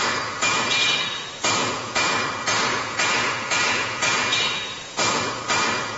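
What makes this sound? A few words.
hammer on anvil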